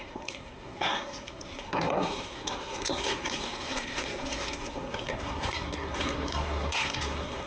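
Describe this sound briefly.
People eating steamed momos by hand: scattered small clicks and smacks of chewing.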